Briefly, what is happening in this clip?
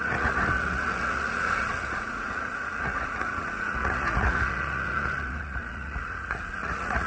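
Quad bike (ATV) engine running as it is ridden over a rough, muddy trail. The engine swells and eases off with the throttle, with frequent short knocks and rattles from the bike bouncing over the ground.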